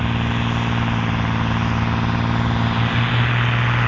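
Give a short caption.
Tractor engine running hard and loud with a steady deep drone.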